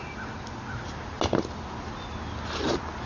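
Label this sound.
wooden boards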